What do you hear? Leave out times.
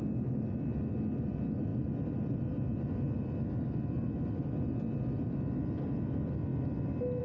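Airbus A320's twin jet engines at climb power with airflow noise, heard inside the passenger cabin.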